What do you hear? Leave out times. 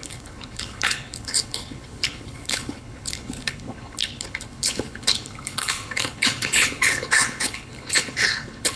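A person eating snow crab legs in Cajun butter sauce: chewing and sucking the meat out of the legs.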